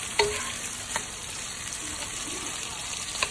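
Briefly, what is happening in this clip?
Tomato wedges, garlic and ginger sizzling in hot oil in a nonstick pan, stirred with a slotted wooden spatula that scrapes and taps against the pan, with a few sharper taps.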